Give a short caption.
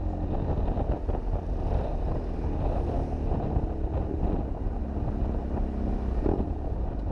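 BMW R1200GS Adventure's boxer-twin engine running through an aftermarket SC Project GP exhaust while riding in slow traffic.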